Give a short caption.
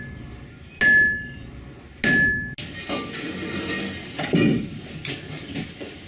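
Sledgehammer blows on the iron of a 1917 Farquhar stationary steam engine.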